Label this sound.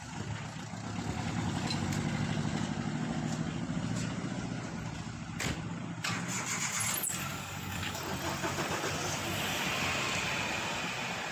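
truck engine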